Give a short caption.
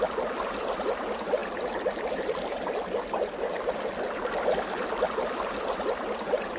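Water bubbling and fizzing steadily, a dense crackle of tiny bubbles.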